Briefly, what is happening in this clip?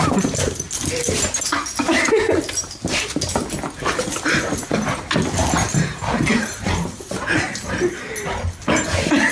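Golden retriever whining and whimpering with excitement, in many short, irregular cries.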